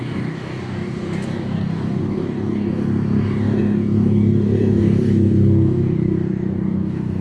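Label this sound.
vehicle engine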